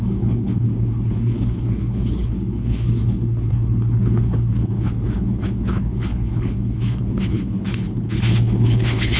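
Silicone spatula scraping and stirring dry semolina into a bowl of wet batter: short scratchy strokes that grow busier in the second half, over a steady low hum.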